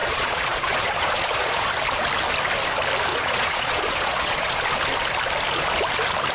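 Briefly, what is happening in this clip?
Steady rushing sound like a flowing stream, even and unbroken, with little low rumble.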